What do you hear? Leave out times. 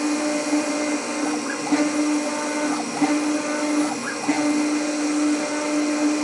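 New Hermes Vanguard 4000 engraving machine running a job, engraving anodized aluminum with a spinning diamond drag bit. Its motors give a steady hum that swells and dips slightly as the head moves.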